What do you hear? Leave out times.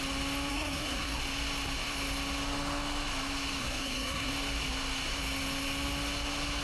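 BMW S1000RR inline-four engine heard from the rider's seat at road speed, its pitch holding steady, dipping.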